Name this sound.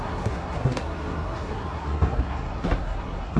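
footsteps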